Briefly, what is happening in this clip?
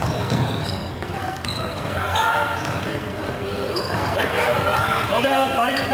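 Basketball game on a hardwood gym floor: the ball bouncing in repeated dribbles, shoes squeaking now and then, and players' and spectators' voices echoing in the large hall.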